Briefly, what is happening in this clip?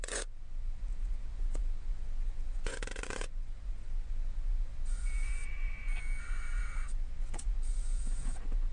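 Close handling noise, scraping and rustling, from someone working with his hands near his clip-on microphone.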